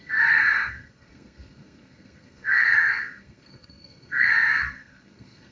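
A crow cawing three times, each caw harsh and about half a second long, roughly a second and a half apart.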